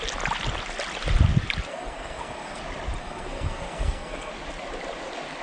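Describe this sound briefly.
Shallow creek water running and trickling steadily.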